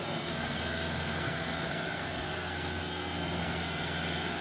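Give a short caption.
Kubota L1-285 tractor's diesel engine working hard while pulling a trailer loaded with about ten tons of logs.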